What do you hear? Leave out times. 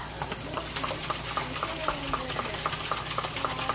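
Tap water running into a Ninja Professional blender's plastic jar and splashing out onto a stainless steel sink, with a quick patter of splashes and drops.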